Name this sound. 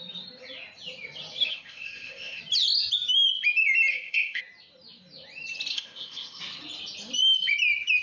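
magpie-robin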